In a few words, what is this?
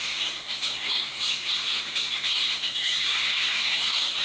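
hair rustling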